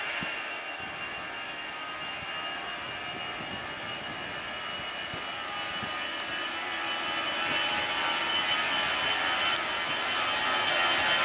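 Airbus A320-214's CFM56 turbofan engines running as the airliner lands: a steady jet whine with a high tone, growing louder over the second half.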